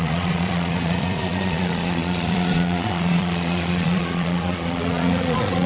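Several demolition derby cars' engines running and revving together, a steady loud engine drone.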